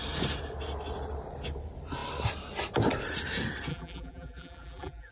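Hands working oscilloscope back-probe leads into the wires of a car's occupant classification module connector: rubbing and scraping of wires, plastic and carpet, with scattered small clicks and one sharp click about three seconds in. A low steady hum runs underneath.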